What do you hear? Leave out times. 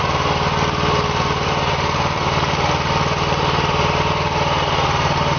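Walk-behind tractor engine running steadily under load as the tractor pulls a multi-shank cultivator through dry soil.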